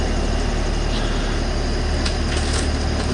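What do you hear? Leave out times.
Night-time outdoor ambience: insects trilling steadily over a low hum.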